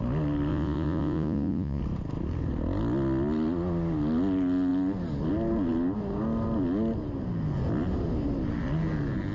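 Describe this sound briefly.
Suzuki motocross bike's single-cylinder engine revving hard around the track, its pitch climbing and dropping over and over as the rider accelerates, shifts and backs off for corners, heard close up from the rider's helmet camera.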